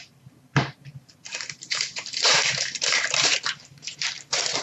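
Foil hockey card pack wrapper being torn open and crinkled by hand: two short clicks in the first second, then about three seconds of crackling and tearing.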